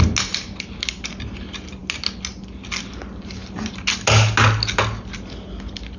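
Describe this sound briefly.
Plastic clicks, snaps and rattles of a Transformers Cyberverse Deluxe Soundwave action figure's joints and panels being folded by hand during its transformation, scattered irregularly with a few louder bursts of clatter.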